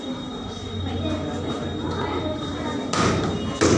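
Two loud slaps of kicks striking a taekwondo paddle kick target, about three seconds in and again just before the end.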